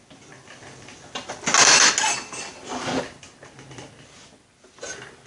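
Metal parts being handled on a Snapper rear-engine rider's drive shaft: a brief clatter about two seconds in, with lighter knocks and rustles around it.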